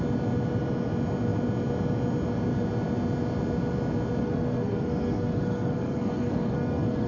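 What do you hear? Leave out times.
Learjet business jet cabin in flight: a steady drone of engine and air noise with a constant hum, unchanging throughout.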